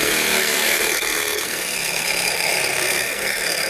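Cordless reciprocating saw running steadily, its blade cutting through the head of a seized bolt on a tow hitch.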